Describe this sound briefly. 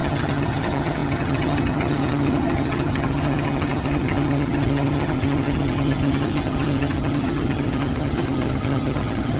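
Kubota DC-35 combine harvester's diesel engine running steadily at high throttle while harvesting rice.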